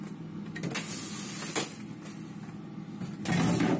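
Plastic freezer drawers of a frost-free fridge freezer being handled: two light clicks, then a louder sliding clatter near the end as a drawer is pulled out against its stop. A steady low hum from the running freezer lies underneath.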